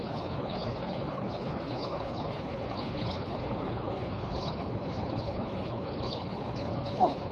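Steady outdoor background noise with faint short high chirps recurring, and one brief sharp squeak about seven seconds in.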